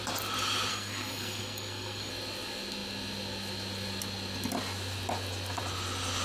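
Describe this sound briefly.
Scattered small clicks and taps as gloved fingers and a plastic pry tool work the flex-cable connectors on a smartphone's mainboard, over a steady low hum.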